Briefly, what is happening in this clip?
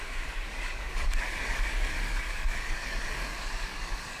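Whitewater rushing in a river hole, heard from a camera mounted on a kayak.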